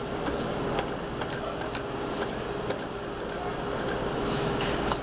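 Claw machine in play: a steady hum from the machine with irregular light mechanical clicks, about one or two a second, over the background noise of a busy store.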